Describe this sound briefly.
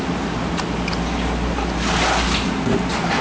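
A man eating: chewing and slurping spoonfuls of soup, with a few sharp clicks of a metal spoon and chopsticks against the bowl.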